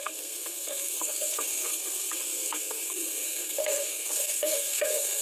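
Chopped red onion sizzling in hot cooking oil in a nonstick frying pan, the sizzle starting as the onion goes in. A wooden spatula scrapes and taps against the pan as it stirs, with a few sharper taps about four and five seconds in.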